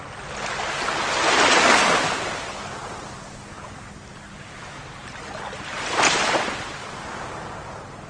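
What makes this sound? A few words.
sea waves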